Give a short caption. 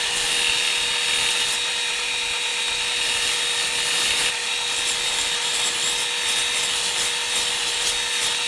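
Stationary bench belt sander running with a steady hum while the edges and corners of a wooden canoe paddle blade are sanded against the belt.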